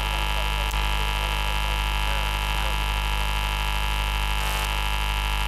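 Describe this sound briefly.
Steady electrical mains hum and buzz from a public-address sound system left open between recited verses, a deep hum under a set of higher steady tones.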